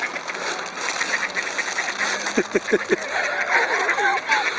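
Ducks quacking on a pond, with a quick run of four quacks about halfway through and more wavering calls after it, over a fast, steady ticking buzz.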